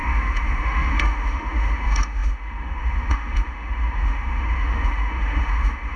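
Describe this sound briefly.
Loud, steady low rumble of wind and road noise on a camera moving along a road.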